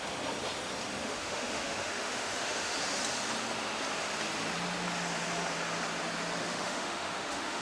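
Steady running noise of a Yokkaichi Asunarou Railway narrow-gauge (762 mm) electric train moving away down the track, with a faint low hum joining about halfway in.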